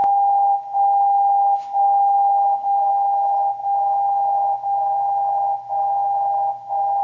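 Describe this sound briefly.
Communications receiver's speaker playing a steady CW beat tone of about 800 Hz.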